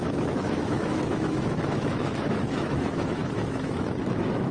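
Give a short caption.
Kawasaki Ninja 400's parallel-twin engine running hard at speed, its note climbing slowly several times, under heavy wind rush on the microphone.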